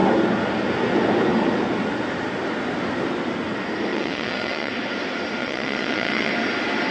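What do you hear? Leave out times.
Boeing 747 Shuttle Carrier Aircraft's four jet engines running at taxi power: a steady engine whine over rushing noise.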